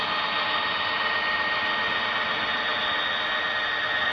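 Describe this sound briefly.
HO-scale model freight train running past: a steady rushing hiss with a constant high hum.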